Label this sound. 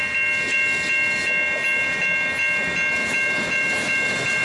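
steam train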